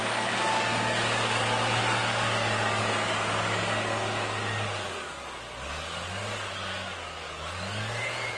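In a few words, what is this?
wheel loader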